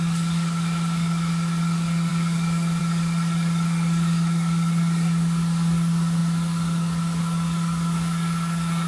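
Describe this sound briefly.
K40 CO2 laser engraver running a job.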